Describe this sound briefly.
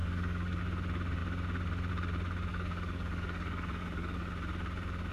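Small helicopter's engine and rotor heard from inside the bubble cockpit while hovering low.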